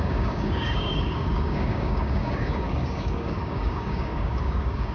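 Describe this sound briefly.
Goods train rolling away on the rails, its wheels rumbling low and steadily fading as the brake van at the tail recedes.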